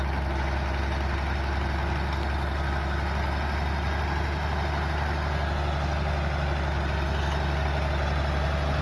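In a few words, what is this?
tractor engine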